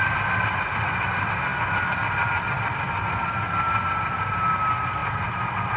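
Simulated GE diesel engine sound from the HO scale Dash9-44CW model's LokSound 5 decoder, played through the model's small speaker and running steadily just after the throttle has been turned down to zero. A faint whine slowly falls in pitch throughout.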